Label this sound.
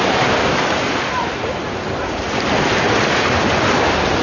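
ocean waves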